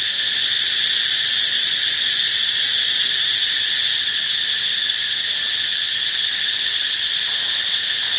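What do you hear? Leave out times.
Steady, unbroken insect chorus, a high buzzing drone in several pitches.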